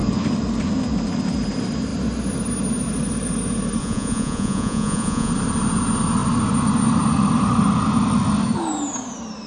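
Twin model-jet turbine engines of an RC A-10 running steadily with a high whine. About nine seconds in they are shut down, and the whine falls in pitch as the turbines spool down.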